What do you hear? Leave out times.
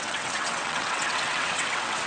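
Steady rain falling: an even hiss with fine pattering ticks.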